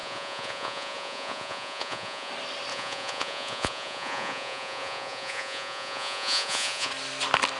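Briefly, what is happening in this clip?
Vacuum cleaner running steadily as its bare wand sucks up dust, beads and small plastic bits from a rug.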